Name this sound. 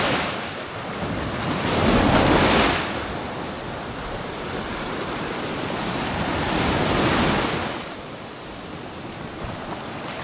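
waves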